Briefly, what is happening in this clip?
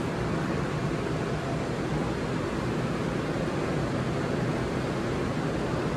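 Steady low rumble and hiss of a GO Transit commuter train standing at the platform with its engine running.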